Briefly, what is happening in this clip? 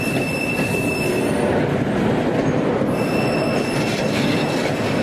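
1:29-scale model freight cars rolling past on track with a steady rumble of wheels.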